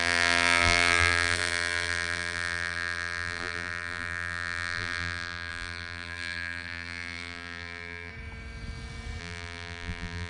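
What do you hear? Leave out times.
Hirobo Freya radio-controlled model helicopter flying overhead.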